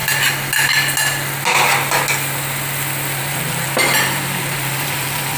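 A metal spoon knocking and scraping against a steel cooking pot as boiled lamb and grated tomato are stirred. There are several quick clinks in the first two seconds and one more about four seconds in, over a steady low hum.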